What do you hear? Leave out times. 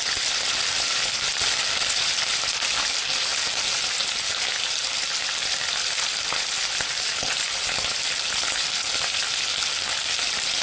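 Food frying in hot oil in a kadai: a steady sizzle with scattered sharp pops and clicks.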